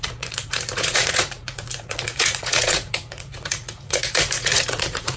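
Crinkly plastic packaging of a pack of soft gel nail tips being handled, making irregular crackles.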